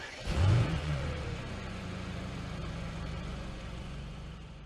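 A car engine revs about half a second in, then settles into a steady, evenly pulsing idle that fades away near the end.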